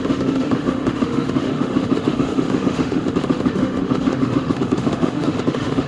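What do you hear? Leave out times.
Motorcycle engines running inside the wooden drum of a well-of-death motordrome. They idle with a fast, even beat.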